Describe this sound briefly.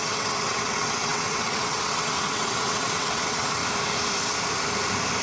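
Mi-8 helicopter's turbine running during start-up with a steady high whine while the rotor is still at rest.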